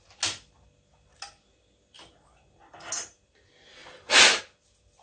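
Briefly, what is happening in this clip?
Metal clicks and knocks as a collet block is unclamped from a milling-machine vise and lifted out, the mill spindle stopped.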